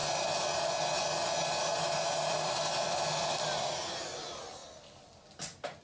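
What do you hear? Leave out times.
A few light taps and clicks.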